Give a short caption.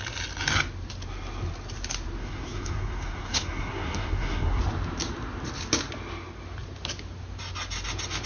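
Scalpel blade scratching and scraping at painted watercolour paper in short bursts, with a few sharp light taps.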